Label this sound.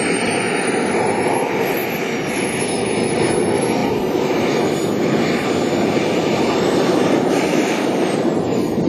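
model jet engine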